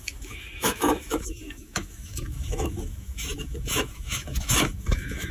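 Cotton rag being rubbed and handled, with a few light clicks and taps, the sharpest about four and a half seconds in.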